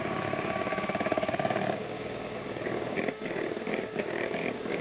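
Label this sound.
hand mixer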